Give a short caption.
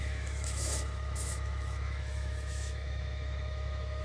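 A steady low hum with a faint constant tone over it, broken by a few short, sharp clicks and light scrapes scattered through.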